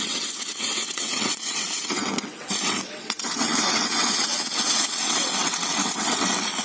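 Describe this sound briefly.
Stick-welding arc from a Great Yuva 200-amp inverter welding machine crackling and sizzling steadily during a test weld after its IGBTs were replaced.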